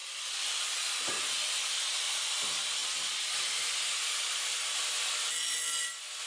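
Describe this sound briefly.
A few knocks.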